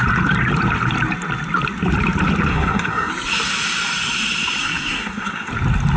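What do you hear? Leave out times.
Scuba regulator breathing heard underwater: a hissing inhale through the demand valve.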